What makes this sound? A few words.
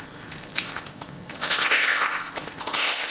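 plastic packaging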